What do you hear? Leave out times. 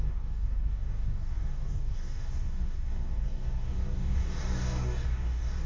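Steady low road and engine rumble inside a moving car's cabin, with a few short horn toots from the surrounding traffic.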